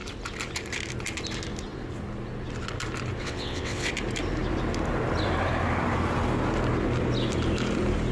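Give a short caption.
A cat crunching dry kibble, with scattered crisp clicks.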